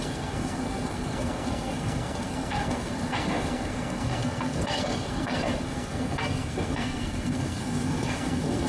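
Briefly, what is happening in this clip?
Steady rain.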